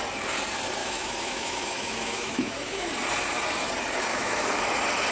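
Handheld hair dryer running steadily, blowing air through hair during a round-brush blow-dry, with a brief knock about two seconds in.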